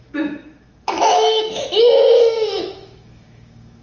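A toddler laughing: a short sound just after the start, then a loud, high-pitched two-part burst lasting about two seconds.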